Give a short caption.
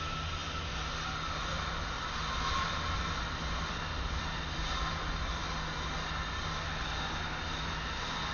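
Steady, loud drone of running machinery with a low hum throughout.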